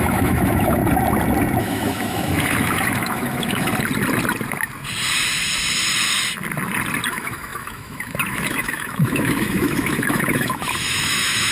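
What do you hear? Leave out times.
Scuba diver breathing through a regulator, heard underwater.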